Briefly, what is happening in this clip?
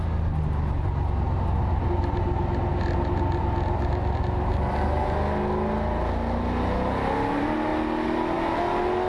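A Ford Coyote-based Aluminator XS 5.0 V8 in a Mustang race car, heard from inside the cockpit at racing speed. The engine note rises and falls through gear changes.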